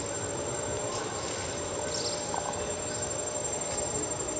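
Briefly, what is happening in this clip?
Insects trilling steadily at one high pitch, with a few faint scattered ticks.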